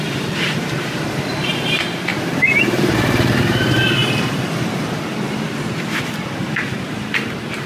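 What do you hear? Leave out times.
A person giving short, rising high-pitched whistles to call a puppy.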